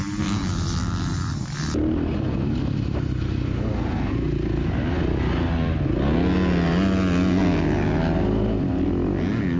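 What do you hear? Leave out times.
Motocross dirt bike engines racing.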